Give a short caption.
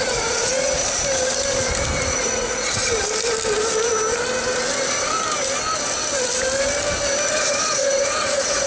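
RC4WD Trail Finder 2 scale rock crawler's electric motor and geared drivetrain whining, the pitch wandering up and down as the throttle is feathered over rocks.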